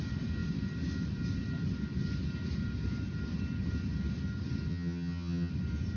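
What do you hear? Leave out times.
Freight train's covered hopper cars rolling past: a steady low rumble of wheels on the rails, with a thin steady high whine above it.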